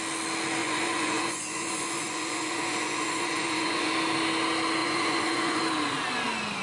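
Grinder spindle with a diamond cutoff wheel running with a steady hum and hiss. About five and a half seconds in, the motor is switched off and the hum falls in pitch as the wheel spins down.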